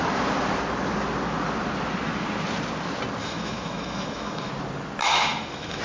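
A valve being fitted into a Toyota 3S-FE cylinder head, with one sharp click about four and a half seconds in over a faint steady background.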